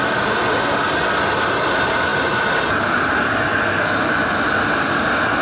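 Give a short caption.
Gas torch flame burning with a steady, loud hiss, heating molten glass on a blowpipe.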